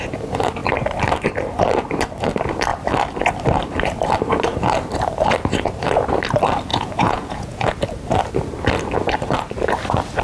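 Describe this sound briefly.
Close-miked biting and chewing of frozen milk caramel ice cream bars: repeated crunching bites into the hard-frozen bar and chewing, full of sharp little clicks.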